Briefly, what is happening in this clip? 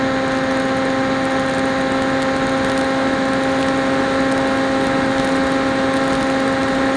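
Electric motor and propeller of a PopWing foam flying wing running at steady cruise throttle, picked up by the onboard camera: a steady hum with a stack of higher whining overtones over a hiss of airflow noise.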